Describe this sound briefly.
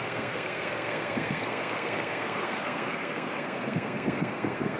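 A steady rushing noise.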